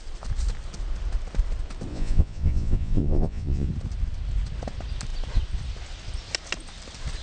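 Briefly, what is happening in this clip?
Hoofbeats of a young Missouri Fox Trotter filly moving around a round pen, muffled by the sandy ground, with uneven low thumps throughout.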